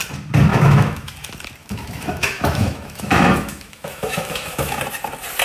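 Knocks and thuds with rustling as plastic and cardboard packing is pulled out of a refrigerator. There are a few separate louder handling noises, about half a second in and again midway.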